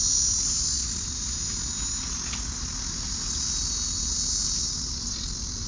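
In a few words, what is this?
insects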